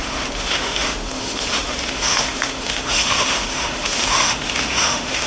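Wooden spoon stirring thick, floury peanut butter bread batter in a mixing bowl: repeated scraping strokes, about one or two a second, as the buttermilk is worked into the dry mix.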